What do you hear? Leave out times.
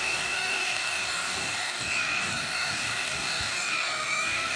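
Corded electric drill with a step drill bit boring a hole through the top of a plastic water tank.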